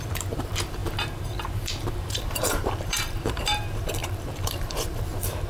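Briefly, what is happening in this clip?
Spoon and fork clinking and scraping on a plate, mixed with chewing: frequent short clicks through the whole stretch, over a steady low hum.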